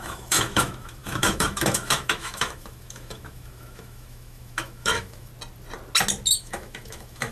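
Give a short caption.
Hands working inside a ceiling-mounted fluorescent light fixture.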